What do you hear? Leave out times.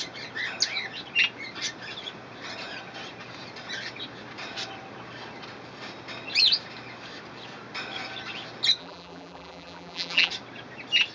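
Pet budgerigars chirping in a steady run of short, quick calls, some of them sweeping up or down in pitch.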